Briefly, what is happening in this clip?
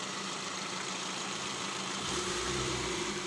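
Mitsubishi L300 diesel engine running at idle, freshly rebuilt after a seized connecting rod on cylinder number 3, and now running fairly smoothly.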